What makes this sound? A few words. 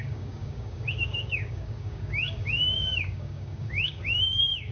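cockatiel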